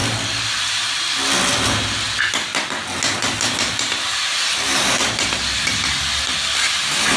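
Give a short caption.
Bricklaying with a steel trowel.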